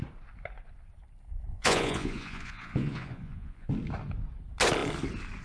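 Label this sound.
rifle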